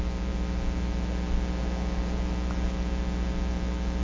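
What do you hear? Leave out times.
Steady electrical hum with a hiss: room tone carrying mains hum.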